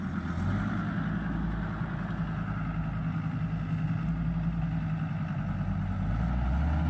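Diesel farm tractor engine running steadily, growing louder near the end as the tractor drives closer.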